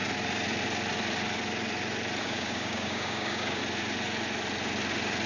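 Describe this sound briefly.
John Deere tractor's engine running steadily while it drives.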